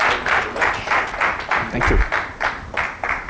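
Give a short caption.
Audience applause.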